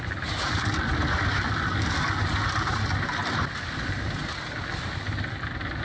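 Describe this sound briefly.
Engine-driven portable drum concrete mixer running steadily, its rotating drum churning wet concrete.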